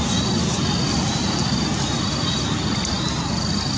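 Steady low rumble of outdoor background noise, with an insect chirping high and repeatedly over it, about twice a second. A single brief click comes about three seconds in.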